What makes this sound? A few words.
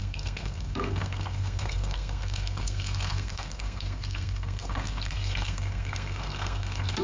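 frying egg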